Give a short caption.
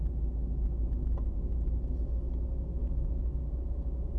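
A car driving on a paved road, heard from inside the cabin: a steady low rumble of engine and tyre noise, with faint shifting engine tones and a few brief faint clicks.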